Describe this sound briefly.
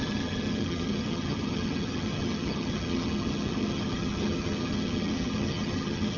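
Steady drone of running machinery, with a strong constant low hum.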